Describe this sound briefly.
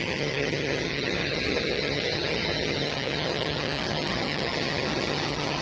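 Heavy diesel truck engine running steadily as a loaded Hino truck passes close by.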